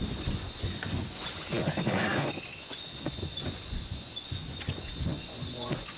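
Chorus of night insects, a steady high-pitched trill.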